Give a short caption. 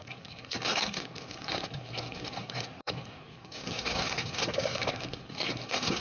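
Hands handling a cardboard K-pop album package.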